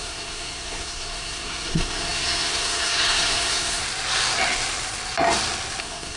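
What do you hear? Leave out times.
Capers sizzling in a hot skillet of oil, lemon juice and wine while a spatula stirs them.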